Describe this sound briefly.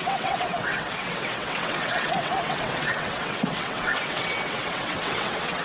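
Outdoor ambience of a steady high-pitched insect drone.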